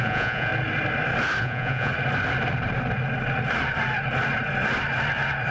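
Monster truck engine running steadily under load, heard from a camera mounted on the truck's chassis beside the front wheel.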